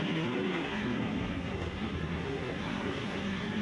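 A motor vehicle's engine running, loudest in the first second and easing off a little after.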